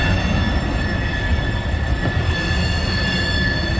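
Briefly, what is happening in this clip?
Freight train of tank cars rolling slowly around a curve.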